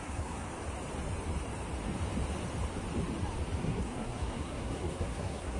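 Small surf waves breaking and washing on a sandy beach, a steady rushing noise, with wind buffeting the microphone as a low rumble underneath.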